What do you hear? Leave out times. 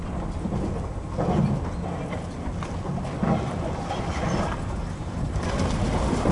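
Demolition excavator's diesel engine running under a steady low rumble while its crusher breaks up a concrete floor slab.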